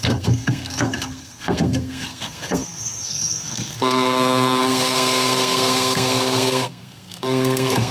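A hammer knocking a wooden strip into a frame with a run of irregular blows. Then a cordless drill runs steadily for about three seconds, stops, and runs again briefly near the end.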